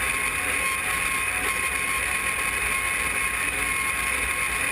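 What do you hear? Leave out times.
Arctic Cat Wildcat side-by-side driving steadily at about 90 km/h on a dirt road: engine and road noise in an even drone with a low rumble and a thin steady whine, picked up by a camera mounted on the hood.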